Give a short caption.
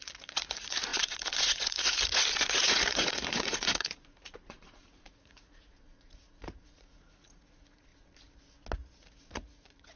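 Trading-card box packaging being torn open.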